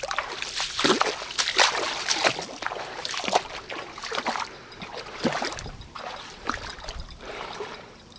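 Irregular splashing and dripping of water as a fishing line is pulled in from the river. Near the end a small bite bell starts jingling.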